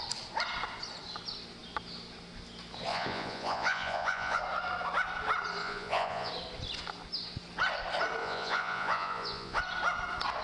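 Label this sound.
dog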